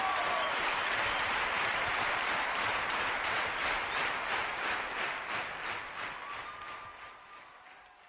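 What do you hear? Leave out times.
Audience applause with scattered cheers.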